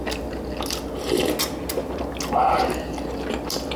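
Close-up eating sounds: chewing and biting food, with a run of small sharp clicks and a few louder crunchy bites.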